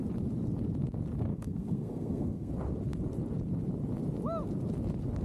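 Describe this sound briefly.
Skis running through deep powder snow, with a steady rumble of strong wind on the camera microphone.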